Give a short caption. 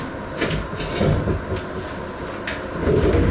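Irregular knocks and clatters of things being handled in a kitchen, about half a dozen in all.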